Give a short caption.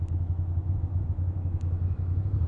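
2006 Ducati Monster 620's air-cooled L-twin engine riding through the revs, rising and falling several times.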